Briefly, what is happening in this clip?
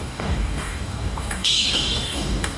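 Table tennis rally.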